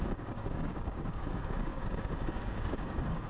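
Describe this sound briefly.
Royal Enfield Interceptor 650's parallel-twin engine running at a steady cruise, mixed with a steady rush of wind and road noise on the microphone that is heaviest in the low end.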